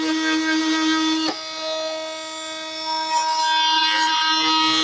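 Oscillating multi-tool running, its freshly resharpened blade buzzing as it plunge-cuts into a wooden beam. There is a sudden break about one and a half seconds in and a quieter stretch after it, then the cutting gets louder again.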